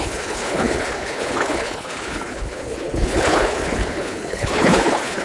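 Waves washing onto the shore, swelling and fading a few times, with wind rumbling on the microphone.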